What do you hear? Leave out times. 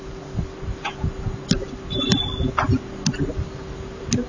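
Stylus tapping and scratching on a pen tablet during handwriting: sharp irregular clicks, a few short high squeaks, over a faint steady hum.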